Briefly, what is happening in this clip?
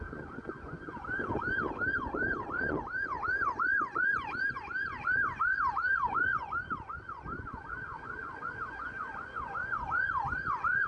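Police patrol car siren on a fast yelp.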